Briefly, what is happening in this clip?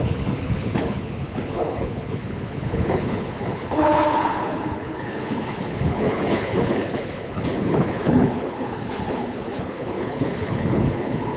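Electric suburban trains running side by side on parallel tracks, heard from an open coach doorway: a steady rumble of wheels with irregular clatter over rail joints.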